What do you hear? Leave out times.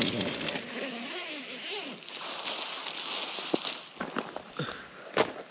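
Irregular rustling and clicking noises, ending in footsteps crunching through dry grass close by.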